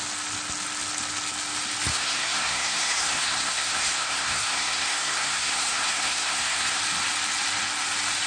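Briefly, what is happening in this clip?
Oil bubbling quietly in a frying pan.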